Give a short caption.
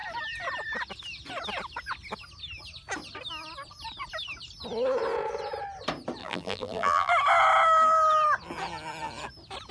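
Chickens clucking softly while pecking at a mango held out by hand, with many quick, sharp beak taps.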